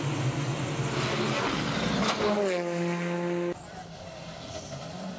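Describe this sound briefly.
Rally car engines revving hard as the cars race past one after another, the pitch climbing and dropping again and again through gear changes and lifts for corners. The sound breaks off abruptly several times as one car gives way to the next.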